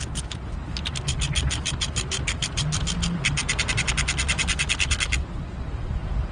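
Socket ratchet clicking as it loosens a 13 mm nut on the outboard starter's wire terminal. A slower series of clicks comes first, then a fast run of clicks that stops about five seconds in.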